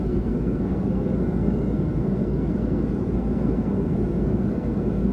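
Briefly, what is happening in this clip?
Boeing 737 passenger-cabin noise in flight: a steady, unchanging rush of airflow and jet engine noise, with a faint steady whine above it.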